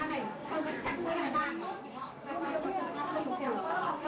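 Speech: a woman talking into a microphone over the chatter of other voices in a crowded room.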